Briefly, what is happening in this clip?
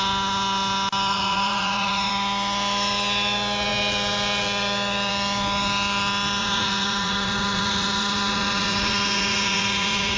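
Gas engine of a JR Ergo radio-controlled helicopter, fitted with a Hanson exhaust, running at a steady flight pitch. The high overtones sweep up and down as the helicopter moves about low over the ground.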